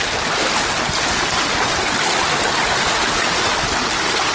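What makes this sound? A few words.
water lapping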